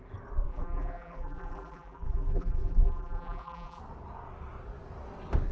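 Low, uneven rumbling on the microphone as it is carried around the car, then a single sharp click near the end as the 2010 Kia Optima's rear door is opened.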